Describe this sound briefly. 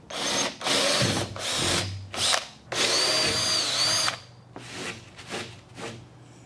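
Cordless drill boring holes through OSB board with a twist bit, run in a string of short trigger bursts.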